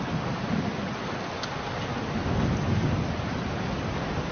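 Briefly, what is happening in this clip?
Thunderstorm: steady heavy rain under rolling thunder.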